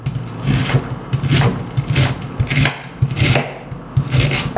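A kitchen knife shredding a head of cabbage on a cutting board. About six even strokes, each a slice through the leaves ending in a knock of the blade on the board.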